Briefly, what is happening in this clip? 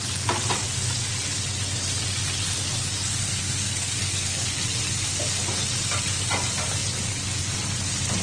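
Chicken pieces sizzling as they shallow-fry in oil in a non-stick frying pan, with a metal spoon now and then clicking and scraping against the pan as the pieces are turned. A steady low hum runs underneath.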